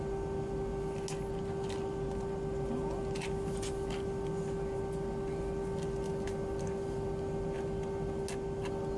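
Steady cabin drone of an Airbus A320-232's IAE V2500 engines at idle, heard from inside the cabin by the wing: an even hum carrying one strong constant tone, with a few faint clicks scattered through it.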